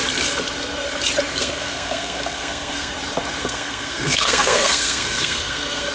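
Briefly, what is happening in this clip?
Tap water running into a portable blender's plastic jar and splashing into a stainless steel sink as the jar is rinsed out.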